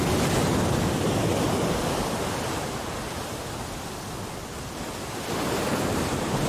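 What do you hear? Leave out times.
Ocean waves breaking against rocks.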